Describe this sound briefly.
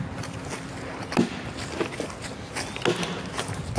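Axe blows chopping into a moist log as it is hollowed out into a dugout canoe.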